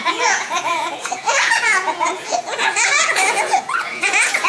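Toddlers laughing in short, high-pitched bursts while being given raspberries.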